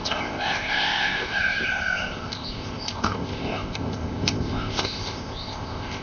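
A rooster crows once, a long call starting about half a second in and lasting about a second and a half, over close-up eating sounds: chewing and mouth clicks as rice is eaten by hand. Small birds chirp briefly now and then.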